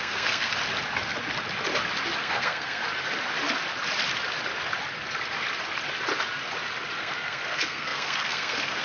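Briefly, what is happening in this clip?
Steady wash of sea waves with wind, broken by a few short splashes.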